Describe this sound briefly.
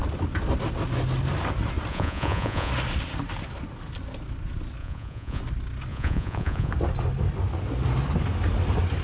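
An off-road 4x4's engine revving up and down under load as it climbs a rough, rocky track, with sharp knocks and cracks from stones under the tyres.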